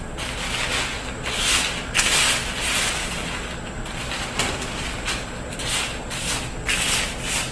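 Hands pushing and spreading crumbled dry noodles across newspaper: scratchy rustling of paper and brittle noodle bits in irregular strokes.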